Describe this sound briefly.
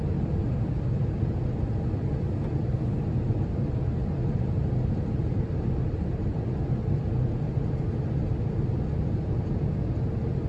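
Steady cabin noise inside an Airbus A350-900 in flight: the even rumble of airflow and its Rolls-Royce Trent XWB engines, with a faint steady hum on top.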